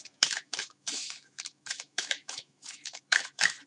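A deck of tarot or oracle cards shuffled by hand: a quick, irregular run of short papery flicks and slaps as the cards are shuffled before one is drawn.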